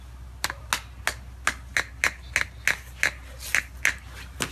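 A small hammer striking a plaster fossil-dig block again and again to break it open: about a dozen sharp knocks, roughly three a second, stopping near the end.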